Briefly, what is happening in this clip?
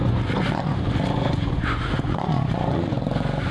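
Suzuki Bandit's inline-four engine running on a rough trail, its pitch rising and falling with the throttle. Scattered knocks and clatter run through it as the bike rides over bumps and brush.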